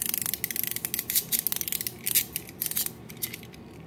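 Small clockwork toy tractor being wound by hand: a fast run of ratchet clicks from its winding mechanism, thinning out about three and a half seconds in.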